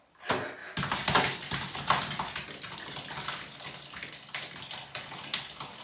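Thick slime pouring out of a bowl over a person's head and splattering into a bathtub, starting suddenly just under half a second in and going on as a dense run of wet splats and drips.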